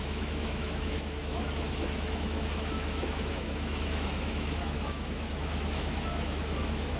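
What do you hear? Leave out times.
Steady drone of a boat's engine heard from on board.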